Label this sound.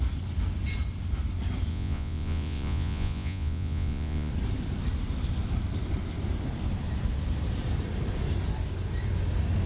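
freight train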